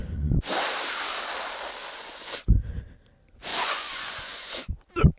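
A man sniffing hard through his nose, snorting up crushed pill powder in three long hissing inhales with short low rumbles between them. A few short vocal sounds come near the end.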